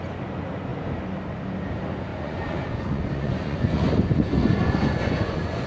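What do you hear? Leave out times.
Airbus A320-family airliner passing low overhead on final approach with its landing gear down.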